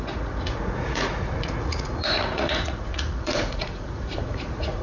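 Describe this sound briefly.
Hand-tool work on a motorcycle's rear brake caliper bolts.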